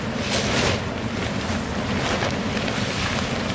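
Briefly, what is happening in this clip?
A large tarp rustling and swishing as it is unfolded and shaken out.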